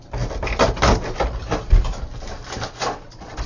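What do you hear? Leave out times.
Clear plastic wrapping crinkling and rustling as it is handled.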